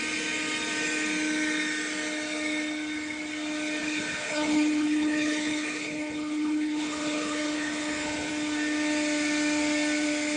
Sound effects > Other mechanisms, engines, machines
TOOLPowr-Samsung Galaxy Smartphone, CU Bauer 20V Leaf Blower, Blowing Sawdust Away Nicholas Judy TDC
A Bauer 20V leaf blower blowing sawdust away. No leaf elements.
away, blow, leaf-blower, Phone-recording, sawdust